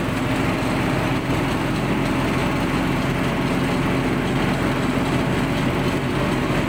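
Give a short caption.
Honda GX single-cylinder petrol engine running steadily, driving a corn sheller's spiked drum round through a V-belt, with the drum spinning empty.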